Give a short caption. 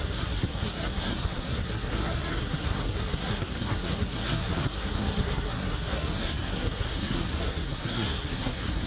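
Steady, loud wind rushing over the microphone of a camera on a car driving at highway speed, with road noise from the moving car underneath.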